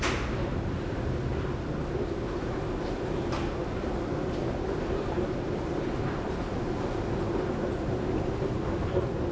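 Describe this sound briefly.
Steady low rumble of road traffic and city ambience, giving way to the hum of an MRT station entrance.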